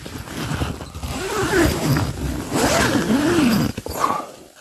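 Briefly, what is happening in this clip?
Tent door zipper being pulled in several strokes, with the nylon tent fabric rustling.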